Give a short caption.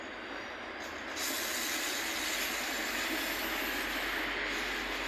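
V/Line N class diesel-hauled InterCity train rolling slowly past over pointwork, with steady wheel-on-rail running noise.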